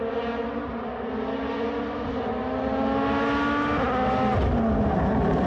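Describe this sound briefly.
Toyota Yaris rally car's engine running hard, its pitch climbing and dipping as it accelerates and backs off for corners.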